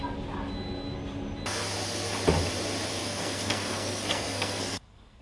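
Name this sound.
vacuum cleaner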